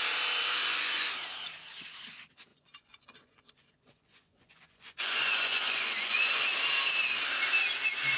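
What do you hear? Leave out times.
Corded handheld power tool spinning a small abrasive wheel against steel bearing flanges held in a bench vise, grinding and cleaning the metal.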